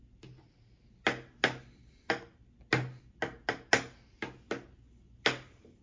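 Kitchen knife chopping hard-boiled eggs on a thin flexible cutting mat: about a dozen sharp, unevenly spaced knocks of the blade, starting about a second in.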